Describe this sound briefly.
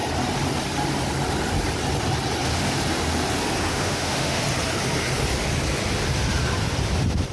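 Water jets spouting from arched pipes and splashing steadily into a pool, with a low hum underneath and a couple of brief knocks.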